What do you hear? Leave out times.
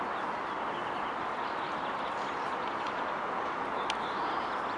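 Small birds chirping over a steady background hiss.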